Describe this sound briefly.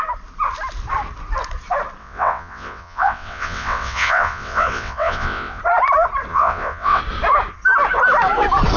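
Hunting dogs baying and yelping without a break, many quick overlapping calls.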